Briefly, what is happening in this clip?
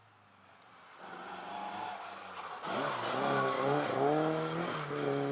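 Subaru rally car at full power on a stage.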